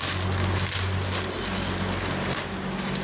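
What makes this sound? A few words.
plastic bag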